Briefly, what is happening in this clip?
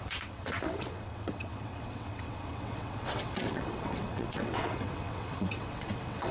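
Irregular metallic clunks and rattles from a Snapper riding mower's hydrostatic transaxle and its loose fittings as the unit is wheeled out from under the frame.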